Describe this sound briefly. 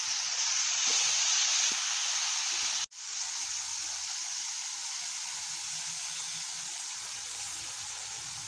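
Bathua greens frying in a small kadhai on a gas stove: a steady sizzle.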